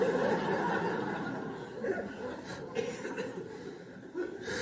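Theatre audience laughing, loudest at first and dying away over a few seconds, with a few smaller swells of laughter later on.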